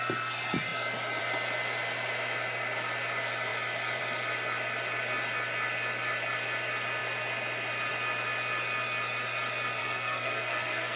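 Craft heat gun (embossing heat tool) running steadily, a blowing rush with a fan whine, as it dries wet watercolour on paper. It rises to speed at the start and is switched off with a click about a second before the end, when the sound stops.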